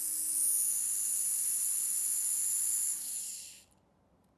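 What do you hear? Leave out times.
High-speed electric micro grinder with a 90° angle head, running with a high-pitched whine while its black point works a metal block.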